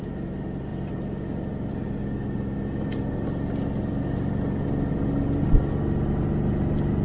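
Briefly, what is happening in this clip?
Ford Raptor's twin-turbo EcoBoost V6 running at low speed as the truck drives over snow, heard from inside the cab as a steady low drone that grows slowly louder.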